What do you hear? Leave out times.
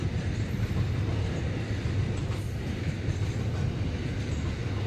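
Freight train passing close by.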